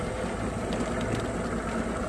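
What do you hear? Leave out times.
Boat outboard motor running steadily as a fishing boat moves across choppy water, with water rushing past the hull.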